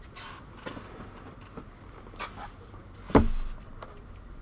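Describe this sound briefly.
Trading cards and foil pack wrappers being handled: scattered rustling and light clicks.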